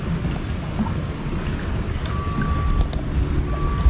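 Wind rumbling on the microphone over a steady outdoor background, with a faint thin tone heard twice in the second half.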